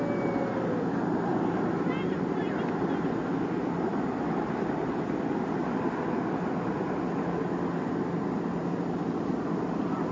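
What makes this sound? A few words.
ambience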